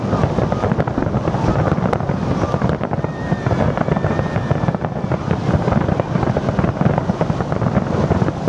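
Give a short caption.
Massed aerial fireworks: many shells bursting at once in a dense, unbroken barrage of overlapping bangs and crackle.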